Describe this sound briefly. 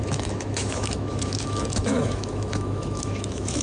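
Light clicks and crackles of close handling over a steady low hum.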